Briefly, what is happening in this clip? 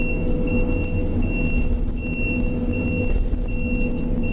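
Grab crane's engine and machinery droning steadily, with a high warning beeper pulsing throughout while the crane slews its clamshell grab.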